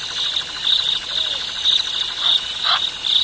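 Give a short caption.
Steady night chorus of crickets and other insects, a dense pulsing shrill.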